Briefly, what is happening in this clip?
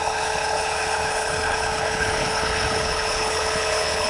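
Electric motors and spinning rotors of a small radio-controlled rotorcraft, giving a steady high whine of several pitches at once.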